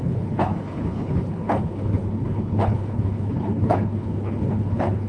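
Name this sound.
ticking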